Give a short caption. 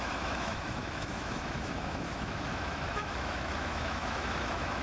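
Mack Granite cement mixer truck's diesel engine idling with a steady low rumble, heard close up.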